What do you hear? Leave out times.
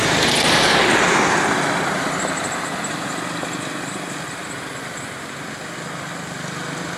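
Road traffic passing close by.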